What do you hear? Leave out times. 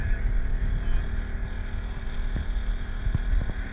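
Steady drone of a small engine running on the boat.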